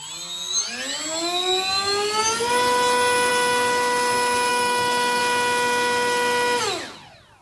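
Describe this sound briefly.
RC plane's battery-powered electric motor and propeller throttled up to full power.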